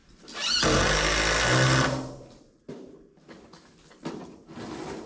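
Cordless impact driver driving a fastener through a rim joist board into a pole barn post: one hard run of about a second and a half, rising in pitch as it starts, followed by a few lighter clicks and knocks.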